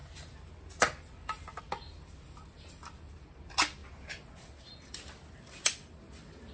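Ring-pull tin can being opened by hand on a hard countertop: three sharp metallic clicks a couple of seconds apart as the tab is lifted and the lid peeled back, with a few fainter ticks and taps between.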